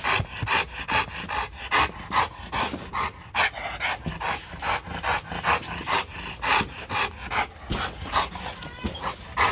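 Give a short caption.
Adult Rottweiler panting quickly and rhythmically with its tongue out.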